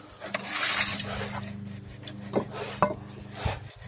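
Tool handling on a wooden workbench: a rasping rub lasting about a second, then a few light knocks, as a plastic plastering float is picked up and brought to a round abrasive disc for sanding. A faint steady low hum runs underneath.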